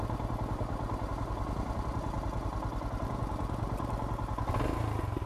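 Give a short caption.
Royal Enfield Himalayan's 411 cc single-cylinder engine running at low speed.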